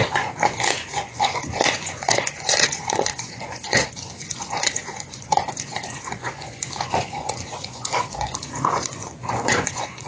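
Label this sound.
puppy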